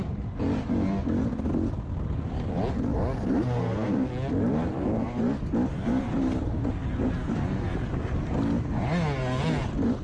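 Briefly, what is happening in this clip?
KTM enduro dirt bike engine running hard, its pitch rising and falling over and over as the throttle is opened and closed on a rough trail, with wind and rattle noise on the bike-mounted camera.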